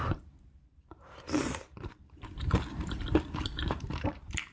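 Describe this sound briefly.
Close-miked eating sounds: wet chewing of stew and glass noodles with many fine, sticky mouth clicks. There are a few louder slurps.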